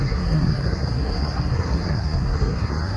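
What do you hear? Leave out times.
Steady outdoor ambience.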